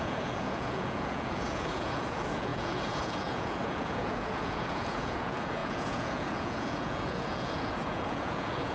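Jet aircraft engines running steadily on the apron: an even rushing noise with a faint high whine.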